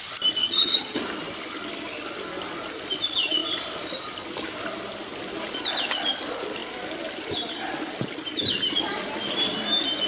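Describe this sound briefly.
Forest birds calling.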